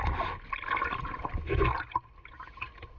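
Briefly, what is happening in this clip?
Seawater splashing and sloshing around a swimmer in fins, with irregular sharp splashes.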